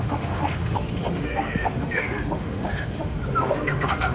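Chickens clucking: a string of short clucks, with one longer wavering call about one and a half seconds in.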